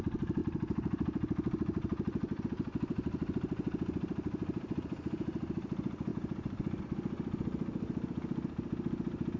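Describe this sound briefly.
Honda Monkey's small single-cylinder four-stroke engine idling steadily through a Yoshimura exhaust, a fast even putter.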